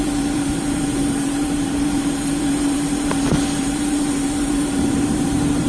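A steady mechanical hum with one clear pitch over a background hiss, and a single sharp click about three and a half seconds in.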